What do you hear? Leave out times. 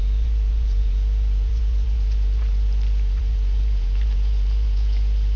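Steady low electrical hum on the recording, with a few faint clicks.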